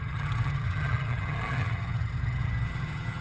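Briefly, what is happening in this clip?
Motorcycle engine running as the bike is ridden at modest speed, its pitch rising and falling with the throttle, over a heavy rumble of wind on the microphone.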